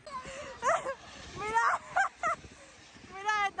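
Short exclamations and calls in women's voices, too broken for words to be made out, over a faint rush of outdoor noise.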